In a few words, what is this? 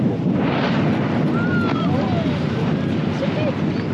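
boat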